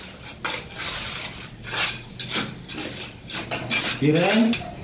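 Gritty sand bedding mix being spread and scraped across a concrete stair step by hand and steel trowel, in a run of irregular scraping strokes.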